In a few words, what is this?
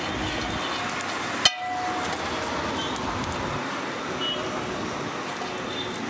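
traffic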